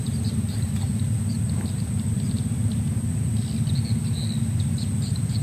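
Outdoor ambience: a steady low rumble with faint, scattered high chirps.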